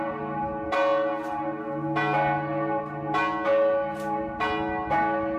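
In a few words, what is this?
church bell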